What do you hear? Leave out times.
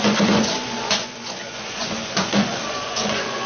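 Metal tongs clacking and scraping against a frying pan in irregular strokes as fried chicken pieces and onion rings are tossed, over a faint frying sizzle.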